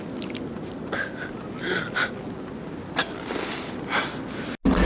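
A man drinking from a leather canteen: faint, scattered gulps and slurps with short breathy gasps. Near the end it cuts to a low steady room hum.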